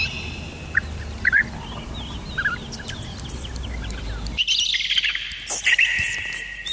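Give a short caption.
European bee-eaters calling: repeated rolling, trilled calls with short chirps in between.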